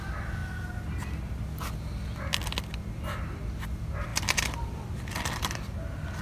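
Rural outdoor background with chickens: a rooster crowing faintly near the start, then several short rustling or scraping sounds over a steady low hum.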